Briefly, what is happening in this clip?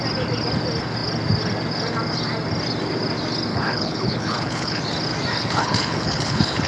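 Outdoor ambience: a steady high-pitched pulsing insect trill over a low background rumble.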